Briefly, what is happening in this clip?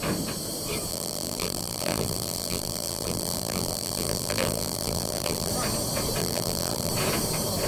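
Cab sound of a 1925 La Meuse steam locomotive under way: a steady hiss of steam with irregular clicks, knocks and rattles from the running engine.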